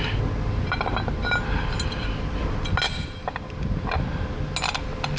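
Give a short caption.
Scattered sharp metallic clinks and scrapes of tools and bolts being handled, irregularly spaced, over a steady mechanical hum.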